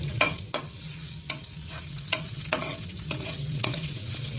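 Sliced onions frying in hot cooking oil in a frying pan, stirred with a wooden spatula that knocks and scrapes against the pan about twice a second over a steady sizzle.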